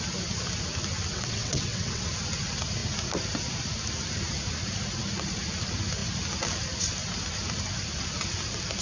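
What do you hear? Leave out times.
Steady outdoor background noise, a low rumble under a high hiss, broken by a few sharp clicks or snaps scattered through it.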